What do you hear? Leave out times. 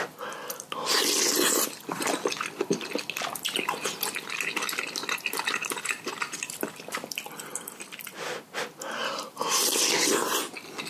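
A person slurping and chewing noodles.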